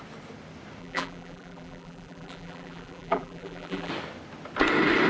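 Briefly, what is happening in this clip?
A few light clicks and knocks of a steel knife blank being set and shifted on the grinder's steel chuck.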